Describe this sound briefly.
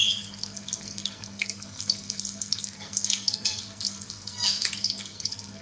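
Spring-roll-style chicken macaroni rolls deep-frying in hot oil, a steady sizzle throughout.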